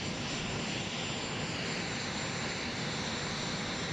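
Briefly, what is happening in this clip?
Steady jet turbine noise from an aircraft on the ramp: an even rushing hiss with a thin, steady high whine and a mid-high tone that slowly wavers in pitch.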